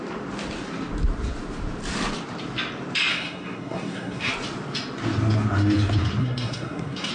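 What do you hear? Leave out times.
Scattered clicks, knocks and scrapes of network equipment being handled and slid into a metal server rack.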